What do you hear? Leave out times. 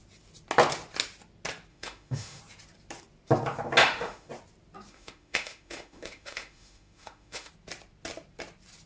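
A tarot deck being shuffled by hand: a run of quick card rustles and slaps.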